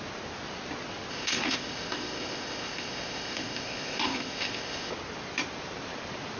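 Metal parts of an Optimus 1200M kerosene lantern clinking and clicking as they are handled and the inner chimney is pulled up off the lantern: a handful of sharp separate clicks, a quick pair about one and a half seconds in and the loudest about four seconds in.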